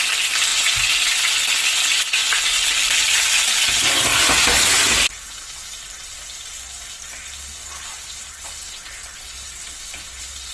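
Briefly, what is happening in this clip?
Pork steaks rolled around spinach frying in hot oil in a nonstick pan: a loud, steady sizzle with scattered crackles and pops.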